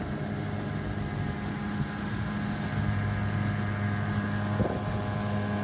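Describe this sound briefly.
8 HP Yamaha two-stroke outboard running steadily with the skiff under way, at about half throttle.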